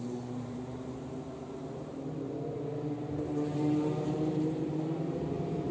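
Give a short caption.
Formula 1 car's engine idling just after start-up, a steady note that creeps slowly up in pitch.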